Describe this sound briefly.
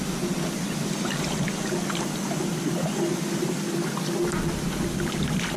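Light water splashing and trickling at the side of a small boat as a hooked fish is brought alongside and landed, with a few faint clicks.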